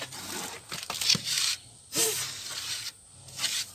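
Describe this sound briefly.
Plastering tool scraping and rubbing over a cement-plastered wall in repeated, uneven strokes.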